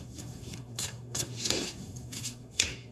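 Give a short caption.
A deck of oracle cards being shuffled and handled by hand: a string of soft, irregular card flicks and rustles.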